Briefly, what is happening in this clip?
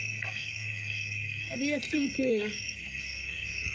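Night insect chorus: a steady high trill with a regular, faster pulsing chirp above it, with a few short calls or voices breaking in now and then.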